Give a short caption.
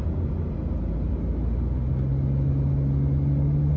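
A car driving at speed: a steady engine drone that rises and falls a little in pitch, over a low rumble of road noise.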